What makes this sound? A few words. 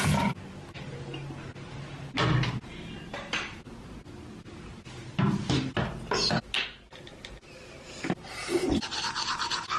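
water tap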